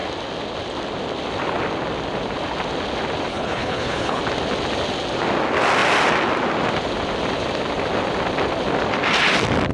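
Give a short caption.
Wind buffeting the microphone in motorless paraglider flight.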